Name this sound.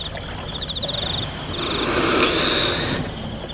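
cricket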